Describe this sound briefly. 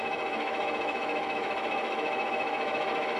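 Steady hiss with one constant faint tone running through it: background noise of the playback, with no other event standing out.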